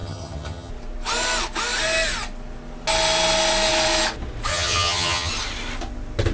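Cordless drill driving screws into plywood in several short runs, each lasting about a second, with the longest in the middle. It ends with a rising whine.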